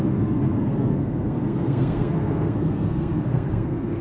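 Hyundai car driving, heard from inside the cabin: a steady low rumble of road and engine noise.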